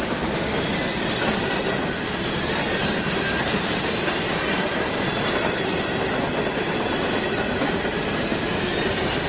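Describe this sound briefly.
Freight cars rolling past at close range: steady noise of steel wheels on rail with clatter from the trucks.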